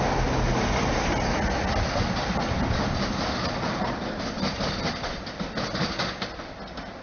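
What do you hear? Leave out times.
Southeastern Class 395 Javelin electric train passing close at speed, its roar fading steadily as it draws away. Wheels click over rail joints as it goes.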